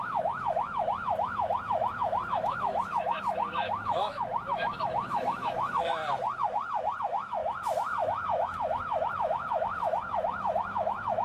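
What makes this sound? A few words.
siren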